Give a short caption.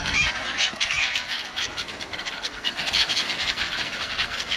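A flock of gulls calling again and again as they crowd and circle around someone feeding them, over a low rumble of wind and surf.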